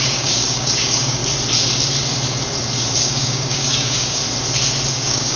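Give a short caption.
Steady hiss of falling rain with irregular patter, over a low steady hum.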